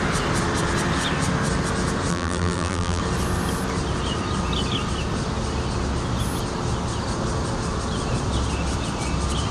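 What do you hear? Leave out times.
Outdoor ambience: a steady background of insects, with rapid high ticking and a few short bird chirps.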